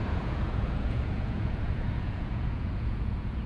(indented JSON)
{
  "title": "Arts Park - Taipei EXPO Park - Aircraft flying through",
  "date": "2013-10-09 13:16:00",
  "description": "Aircraft flying through, Sony PCM D50 + Soundman OKM II",
  "latitude": "25.07",
  "longitude": "121.52",
  "altitude": "5",
  "timezone": "Asia/Taipei"
}